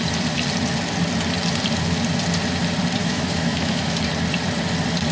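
Oil sizzling steadily around wontons frying in a pan, with scattered small pops and crackles, over a steady low hum.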